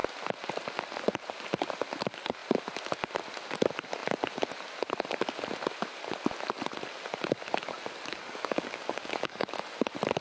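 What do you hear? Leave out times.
Heavy rain falling steadily, a dense patter of many individual drops striking a surface close by.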